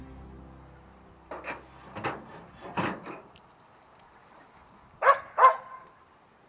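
A dog barking: a few short barks in the first half, then two louder barks in quick succession about five seconds in.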